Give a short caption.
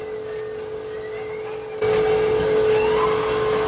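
Philco M-7 record player mechanism running with a 10-inch shellac record turning on the turntable, giving a steady motor hum.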